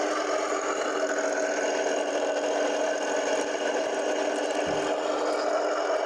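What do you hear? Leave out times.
Simulated tank engine sound from the IBU 3 sound unit's speaker in a 1:16 Heng Long RC tank, running steadily with its pitch rising and falling as the model drives. The whine of the small electric drive and the rattle of the tracks on paving run under it.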